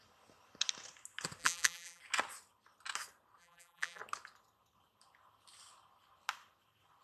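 Kittens scuffling in a plush cat bed: a run of short scratching and rustling sounds of paws and claws on the fabric, clustered from about half a second in to the middle, with one more sharp scratch near the end.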